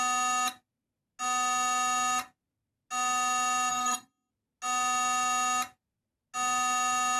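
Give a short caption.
Failed hard disk drive with a dead logic board, its platters not spinning.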